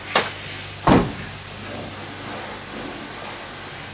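A car door being shut: a sharp click, then, about half a second in, a louder heavy thud as the door closes.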